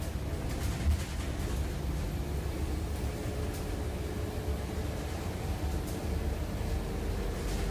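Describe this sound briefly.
Scania K230UB Euro V single-deck bus under way, heard from inside the passenger cabin.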